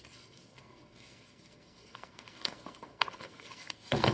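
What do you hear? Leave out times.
A few scattered sharp knocks in a small room, with faint rustling between them.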